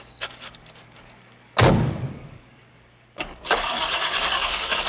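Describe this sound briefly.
A few light clicks.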